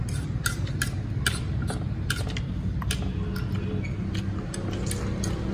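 A fork clicking and scraping against a plate while noodles are picked up and eaten: short sharp clicks at uneven intervals, about one or two a second, over a steady low hum.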